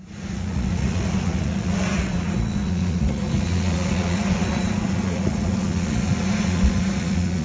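Steady mechanical hum of a quadcopter drone's rotors hovering close by, over a low motor hum.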